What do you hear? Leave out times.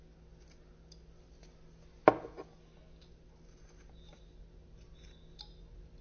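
Carving knife whittling a block of jelutong wood: a string of short slicing and scraping cuts.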